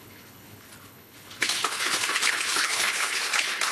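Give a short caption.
Audience applauding.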